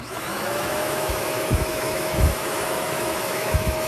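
Shark NV500 upright vacuum switched on, its suction motor running up to a steady whine within the first second, with a few low thumps from the machine being handled; the brush roll is not turning.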